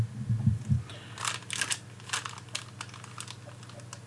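Light clicks and crinkles of hands handling a reel of solder and a plastic-wrapped perfboard, with a few soft low thumps in the first second, over a faint steady low hum.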